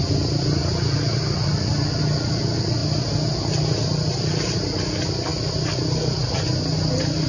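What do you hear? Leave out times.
Steady high-pitched drone of forest insects.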